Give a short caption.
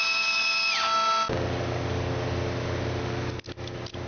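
Metal lathe running with a steady machine hum that changes abruptly.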